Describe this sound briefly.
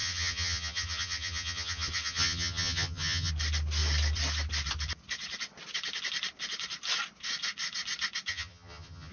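Aerosol spray can of primer hissing as it is sprayed through a trigger handle.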